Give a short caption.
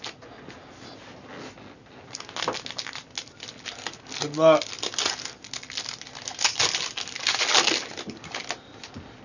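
Foil trading-card pack wrapper crinkling and tearing as a pack is ripped open, among scattered taps and rustles of card boxes and cards being handled.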